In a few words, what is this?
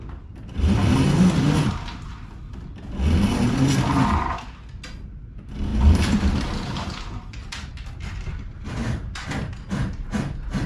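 hacksaw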